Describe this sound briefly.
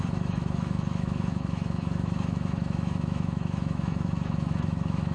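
Junak M11 Cafe motorcycle's single-cylinder four-stroke engine heard from the saddle while riding.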